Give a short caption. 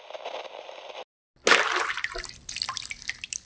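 Liquid splashing and dripping.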